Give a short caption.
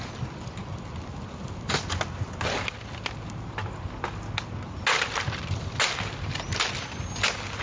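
Dry twigs cracking and snapping in and around a small open twig fire: scattered sharp cracks.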